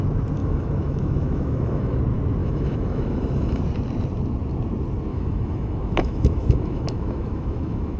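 Steady low outdoor rumble, with a few sharp clicks about two-thirds of the way through as the fishing rod and jig are handled.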